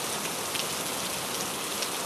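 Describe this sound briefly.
Cauliflower kababs shallow-frying in hot oil in a non-stick pan: steady sizzling with fine crackle and a couple of sharper ticks.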